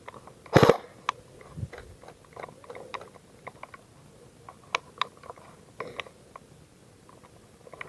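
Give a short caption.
Close crunching and clicking from a player's movement and gear.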